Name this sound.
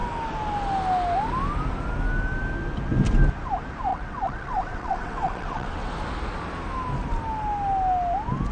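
siren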